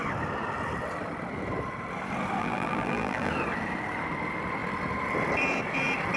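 Several motorcycles running at road speed, with wind rushing over the microphone of the moving bike. A quick run of short, evenly spaced beeps comes near the end.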